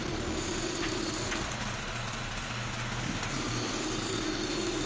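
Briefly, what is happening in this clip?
Manual lathe running steadily while turning a stainless steel shaft to size.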